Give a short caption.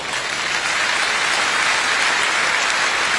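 A tennis rally: a few sharp strikes of racket on ball.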